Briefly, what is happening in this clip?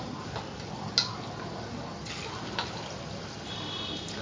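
Batter-coated chicken 65 pieces sizzling and bubbling as they deep-fry in hot oil in a kadai, with a few sharp clicks and spatters as more pieces are dropped in one by one.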